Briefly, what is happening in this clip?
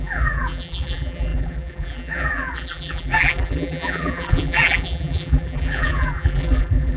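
Wild birds calling.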